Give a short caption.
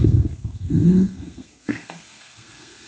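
Close-miked chewing of a mouthful of soft corn cake.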